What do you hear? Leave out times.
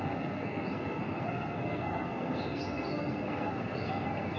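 Outdoor ambience: a steady low background rumble.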